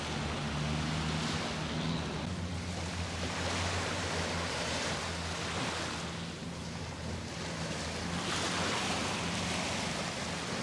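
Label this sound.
ocean waves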